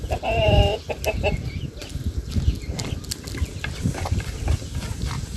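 Hens clucking close by, with one short call about half a second in, over scattered light wooden knocks of a long thin rolling pin working dough on a wooden board.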